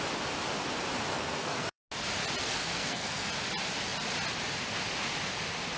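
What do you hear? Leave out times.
A river waterfall, whitewater pouring over rocks with a steady, loud rushing.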